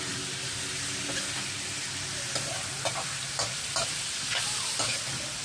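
Chicken wings frying in oil in a wok, sizzling steadily as they brown, while a metal spoon scrapes and clicks against the pan about eight times as they are stirred.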